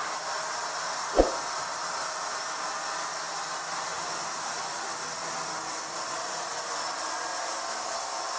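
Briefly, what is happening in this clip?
Horizontal band sawmill running steadily as its blade saws lengthwise through a log.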